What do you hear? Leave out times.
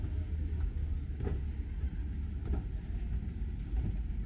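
Steady low rumble of city street traffic noise.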